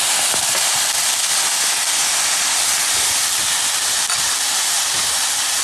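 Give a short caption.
Squirrel meat with onions and chilli sizzling steadily in a metal pot over campfire coals, stirred with a metal spoon that clicks lightly against the pot a few times.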